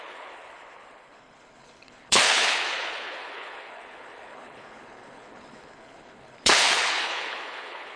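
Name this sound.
rifle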